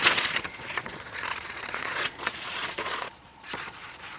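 Scissors cutting through taped-together sheets of printer paper, with the paper rustling and crinkling as it is handled; the rustle is loudest right at the start.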